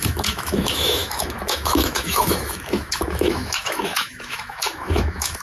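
Close-miked eating sounds of people chewing pork and mushroom curry with rice by hand: irregular wet chewing and mouth clicks, the loudest about one and a half seconds in.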